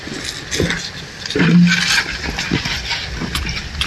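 A brief animal call a little under halfway through, over a few faint scattered clicks.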